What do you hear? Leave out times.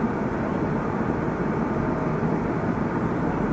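Steady drone of an aircraft in flight, engine and airflow noise heard from aboard the aircraft.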